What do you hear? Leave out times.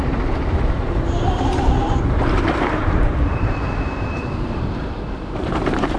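Wind buffeting the helmet-chin microphone and tyre rumble from a Dualtron Thunder electric scooter riding along.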